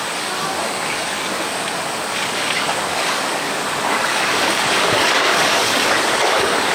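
Pool water splashing and sloshing as a polar bear wrestles a blue plastic drum in the water, with a louder splash about five seconds in as the drum is heaved out.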